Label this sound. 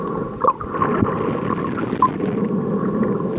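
water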